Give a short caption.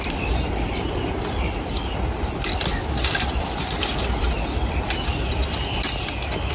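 Dry, fire-scorched bamboo twigs and fallen leaves crackling and rustling as they are handled and stepped on, with scattered small snaps.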